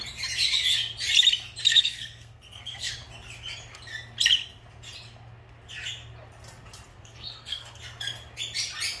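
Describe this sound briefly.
Lovebirds chattering.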